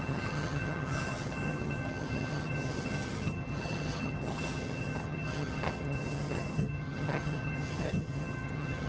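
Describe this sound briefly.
Freight train cars rolling past at close range: a steady rumble and rattle of wheels on the rails.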